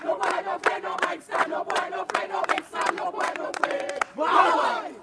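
A group of young voices chanting in unison over a quick beat of sharp percussive hits. About four seconds in it ends in a loud group yell that falls in pitch.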